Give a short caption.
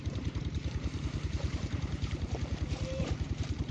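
A small engine running steadily with a fast, even chug.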